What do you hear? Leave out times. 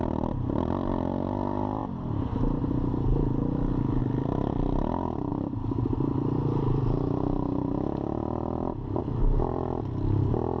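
Pit bike's single-cylinder engine being ridden hard along a dirt trail, its pitch rising and falling again and again with throttle and gear changes.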